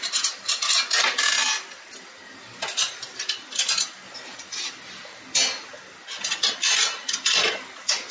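Black metal dish drying rack being taken apart by hand: irregular light metallic clinks and brief scrapes as the wire shelf and frame pieces are worked loose.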